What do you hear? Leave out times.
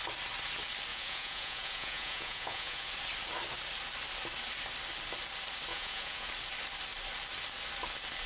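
Chopped onion, ginger and chicken liver sizzling steadily in olive oil in a stainless skillet, a constant high hiss. A wooden spatula stirs them, and there are light scattered taps and scrapes against the pan.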